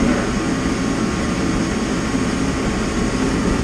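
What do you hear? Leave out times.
A steady mechanical hum, even and unchanging, with a few faint snatches of distant talk.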